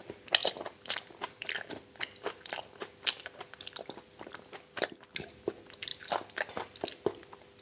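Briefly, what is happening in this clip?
Close-miked chewing and mouth smacking of a person eating egg chicken chow mein and oily mutton fat curry by hand: a dense, irregular run of sharp clicks.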